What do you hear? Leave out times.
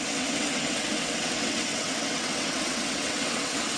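Twin-turboprop commuter plane (Let L-410 Turbolet type) taxiing on a dirt airstrip with both engines running: a steady, unchanging turbine whine over propeller noise.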